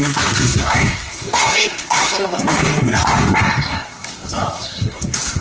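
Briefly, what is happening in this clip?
People talking, probably in Filipino.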